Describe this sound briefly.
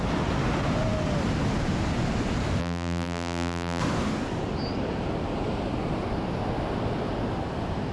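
Ocean surf breaking and washing up on a sandy beach, with wind on the microphone.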